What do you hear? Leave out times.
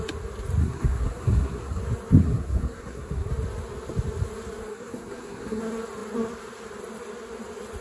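Honeybees buzzing at a hive entrance: a steady hum as foragers land and take off.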